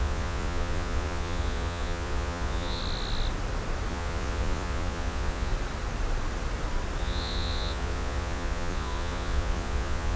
느랏재 계곡 5월 Neuratjae Valley midnight (late May)
강원도, 대한민국, 24 May, 23:30